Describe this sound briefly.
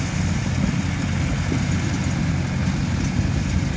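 Diesel tractor running steadily under load, driving a straw reaper (tudi machine) that chops wheat stubble and blows the straw into a trailer. A low, even engine pulse sits under a steady rushing hiss from the machine.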